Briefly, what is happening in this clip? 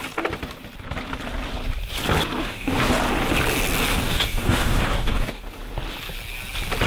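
Mountain bikes ridden fast on loose dirt trails: tyres rolling and skidding through soil in repeated rushing surges.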